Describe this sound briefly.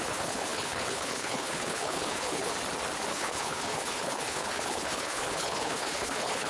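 Heavy rain falling steadily on soaked grass and a paved walkway, with water pooling on the ground.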